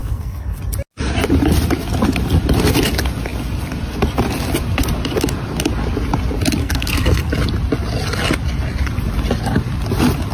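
A young macaque eating a piece of bread: scattered small clicks and crunches of chewing and handling the food. The sound cuts out briefly about half a second in.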